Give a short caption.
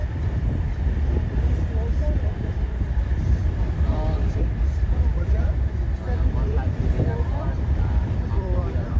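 Car driving at highway speed: a steady, loud rumble of road and wind noise, with faint voices underneath.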